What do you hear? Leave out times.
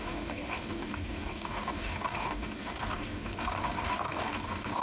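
Hot coffee poured in a steady stream into a plastic Ninja blender cup, filling it up toward the max-liquid line.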